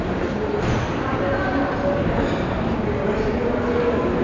Stadtkern, Essen, Deutschland - essen, main station, pedestrian underpass
In einer Fussgänger Unterführung unterhalb des Hauptbahnhofes. Ein langer Tunnel mit einer LED Lichtwand. Der Klang von Stimmen und Schritten.
Inside a pedestrian underpass. a long tunnel with a LED light wall. The sound of voices and steps.
Projekt - Stadtklang//: Hörorte - topographic field recordings and social ambiences